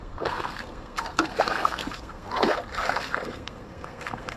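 A hooked bass splashing at the water's surface close to the bank as it is played in, in a run of irregular splashes that die down near the end.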